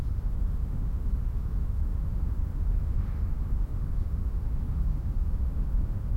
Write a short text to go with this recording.
Soundscape of the Crau, an arid stony desert area. Unfortunately also close to Marseille airport... otherwise it would just be insects and birds. Binaural recording. Artificial head microphone set up on a stone heap. Microphone facing north east. Recorded with a Sound Devices 702 field recorder and a modified Crown - SASS setup incorporating two Sennheiser mkh 20 microphones.